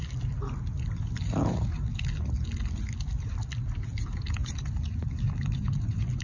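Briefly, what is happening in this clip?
Yorkshire terriers biting and chewing on garden pea pods and vines, with scattered crisp crunches and snaps over a steady low rumble.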